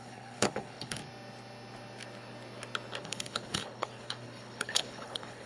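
Light clicks and taps from handling a Nokia N900 phone: a sharp click at the start, another about half a second in, then a run of small irregular clicks over a faint steady hum.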